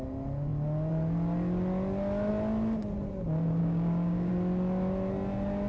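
Honda Civic Si's K-series four-cylinder engine heard from inside the cabin while accelerating. The engine's pitch climbs, drops at an upshift about two and a half seconds in, climbs again, and drops once more at a second upshift near the end.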